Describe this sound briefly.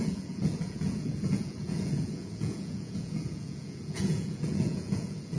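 Steady low rumble inside an airliner cabin as the jet taxis.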